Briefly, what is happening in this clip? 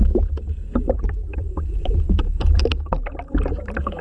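Underwater camera moving through water.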